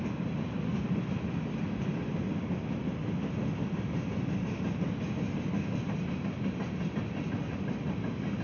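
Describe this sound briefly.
Freight cars of a Norfolk Southern mixed freight train rolling past: a steady, loud rumble of wheels on rail.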